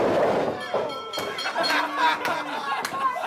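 A heavy body slam onto a wrestling ring mat right at the start, which sets off a burst of noise. After it come a few sharp knocks and shouting voices from the small crowd.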